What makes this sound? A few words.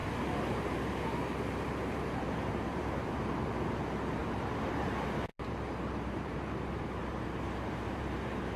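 surf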